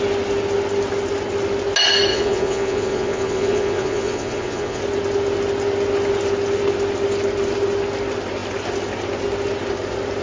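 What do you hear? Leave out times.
Serving utensils knocking and scraping against a stainless steel sauté pan and a ceramic bowl as meatballs and tomato sauce are dished out.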